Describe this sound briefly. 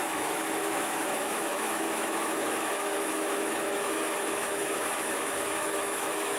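A few soft handling knocks.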